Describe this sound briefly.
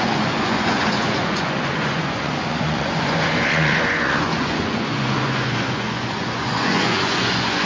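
Road traffic passing on a highway: diesel trucks, buses and motorcycles drive by one after another, their engines swelling and fading as each goes past.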